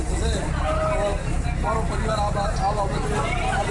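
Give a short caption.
A man speaking continuously into interview microphones, over crowd babble and a steady low rumble.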